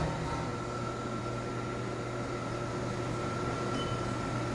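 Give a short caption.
Turri spiral mixer running with its bowl empty and the guard closed.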